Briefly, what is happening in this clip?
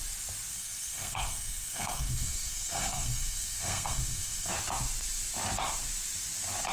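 Kitchen knife slicing an onion on a wooden cutting board.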